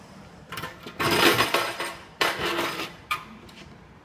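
Metal parts and tools clattering and clinking as they are handled and set down, in a run of sudden bursts from about a second in to three and a half seconds in, the loudest around one and a half seconds in.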